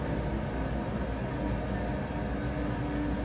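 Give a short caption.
A steady mechanical hum of background machinery, even in level, with faint steady tones.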